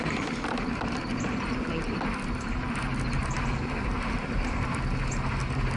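Baitcasting reel with its handle being turned, making irregular clanky clicks and knocks, one louder clunk about two seconds in. A reel in need of cleaning.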